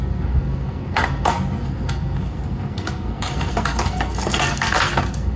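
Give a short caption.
Fishing lures and hooks clicking and rattling against the plastic compartments of a cantilever tackle box as they are handled and rearranged: a run of irregular light clicks and taps with a few sharper knocks, over a steady low hum.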